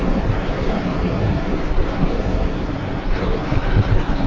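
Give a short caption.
A rushing wind-and-water ambience.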